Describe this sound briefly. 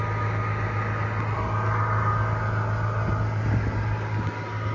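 Yamaha 115 outboard motor driving a speedboat at speed, a steady engine drone over the rush of water from the wake.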